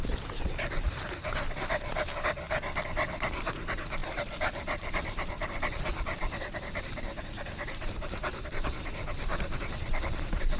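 Dog panting.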